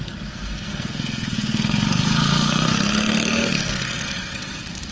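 A motorcycle engine running close by, growing louder to a peak about two and a half seconds in and then fading away as it passes.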